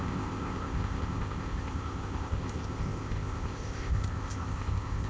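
Honda motorcycle's engine idling at a standstill: a steady low rumble.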